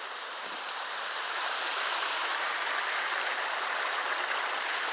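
Shallow creek water rushing and splashing over rocks close to the microphone, a steady rush that grows louder about a second in.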